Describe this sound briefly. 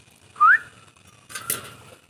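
An Alexandrine parakeet calling.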